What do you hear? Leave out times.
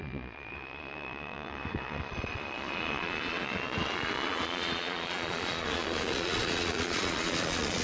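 Delta Air Lines Airbus A330 on final approach passing low overhead, gear down.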